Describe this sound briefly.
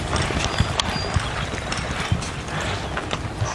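Cutting horse's hoofbeats, irregular thuds and scuffs in the soft arena dirt as it moves with a cow.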